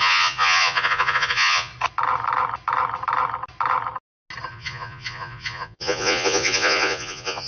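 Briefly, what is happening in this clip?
Close-up food-prep sounds in short takes broken by brief silences. A knife cuts through a tomato on a plate, and a spoon stirs chopped onion and tomato in a bowl, both with crisp, rapid rasping strokes.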